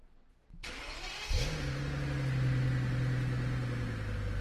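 Maybach's twin-turbo V12 being cranked and started: the starter turns briefly, the engine catches about one and a half seconds in with a short rise in revs, then settles to a steady idle. It is started to run the automatic transmission flush.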